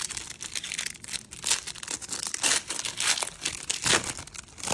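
Foil trading-card pack wrapper being torn open and crumpled by hand: a dense, irregular run of sharp crinkles and crackles.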